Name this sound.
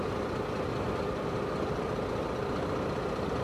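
fire engine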